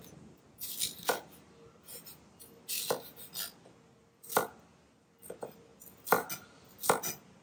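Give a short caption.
Bare hand squelching cubed pork in a marinade of egg, flour and cornstarch in a glass bowl, a soft wet sound with small clicks.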